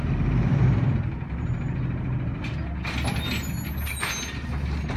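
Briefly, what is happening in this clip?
Automated side-loader garbage truck at work: its diesel engine runs steadily while the hydraulic arm and carts make repeated clanks, creaks and thuds, with short hissing bursts scattered through.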